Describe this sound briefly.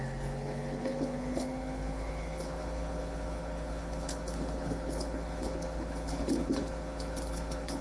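Scattered light taps and a few sharper thumps as a kitten runs and pounces on a wooden floor and rug after a feather wand toy.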